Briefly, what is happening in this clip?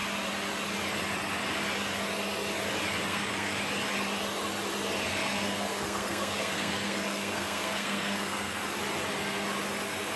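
Hoover HL4 upright vacuum cleaner running while its cleaner head is pushed back and forth over carpet: a steady motor hum under a rush of air that rises and falls in pitch with each stroke.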